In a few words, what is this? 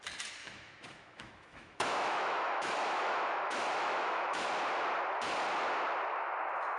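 pistol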